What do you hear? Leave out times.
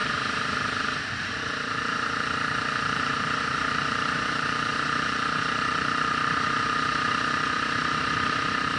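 A vehicle's engine running steadily while driving, heard from an onboard camera.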